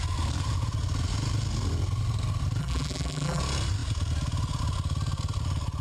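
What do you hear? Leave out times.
Yamaha dirt bike engine running under way, its pitch rising and falling with the throttle.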